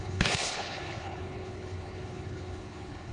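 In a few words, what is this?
pistol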